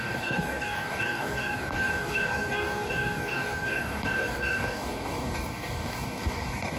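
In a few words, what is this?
train horn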